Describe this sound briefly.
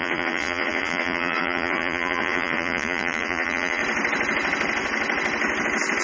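Singer 2250 Tradition sewing machine stitching a round decorative stitch at a shortened stitch length: motor running and needle mechanism clattering in a fast, even rhythm.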